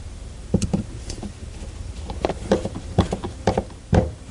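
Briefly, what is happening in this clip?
Light, irregular clicks and taps of a 1/4-inch nut driver turning a screw into the plastic flood switch housing, with the part being handled.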